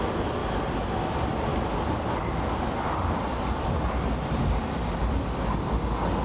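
IVA metro train running out of an underground station toward the tunnel: a steady, unbroken noise of wheels on rail and running gear, with no single knock or squeal standing out.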